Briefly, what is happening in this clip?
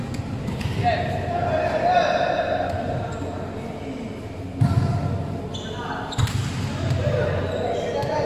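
A volleyball being struck and bouncing on a hard court: scattered sharp slaps.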